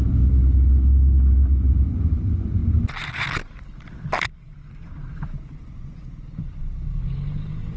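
Suzuki Samurai engine running steadily with a loud low rumble while crawling off-road, then cutting abruptly to a much quieter rumble about two and a half seconds in. Two short scraping rushes, a second or so apart, come just after the change: brush and leaves rubbing against the camera.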